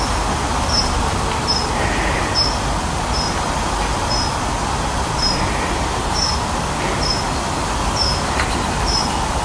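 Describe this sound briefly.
A cricket chirping.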